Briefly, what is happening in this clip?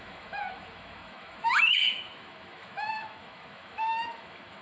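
Baby macaque giving a series of short, high-pitched cries, about five in all.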